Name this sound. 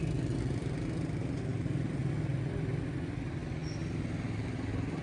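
motorbike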